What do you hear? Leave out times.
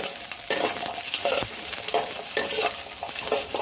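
Whole garlic cloves and red chilies sizzling in oil in a steel wok, with a metal spatula scraping and tapping against the wok as they are stirred.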